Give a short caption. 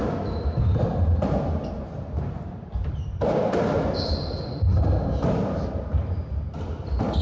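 Racketball rally on a squash court.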